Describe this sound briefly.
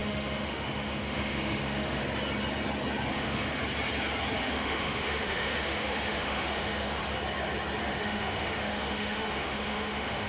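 Engine running steadily at constant speed, a loud, even drone with a low hum.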